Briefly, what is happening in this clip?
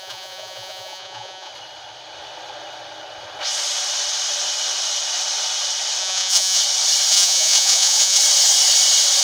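Sawmill band saw ripping a long wooden plank fed by hand.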